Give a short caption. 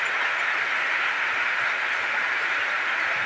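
A steady, even hiss that holds unchanged, with no rhythm and no separate events.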